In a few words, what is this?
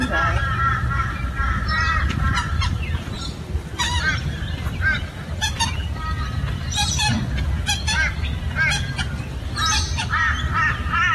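bird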